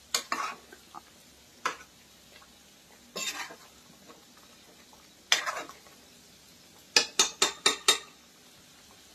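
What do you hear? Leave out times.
Spatula scraping and clinking against a stainless steel kadai while stirring thick potato korma gravy. The strokes come in scattered ones and twos.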